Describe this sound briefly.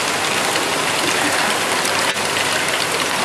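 Steady, dense clatter of many small plastic balls rolling and dropping through the motorised modules of a LEGO Great Ball Contraption, with small clicks scattered throughout.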